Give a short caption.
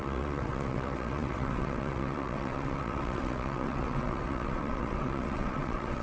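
A car driving along a street, heard from inside the cabin: steady engine hum and tyre and road noise.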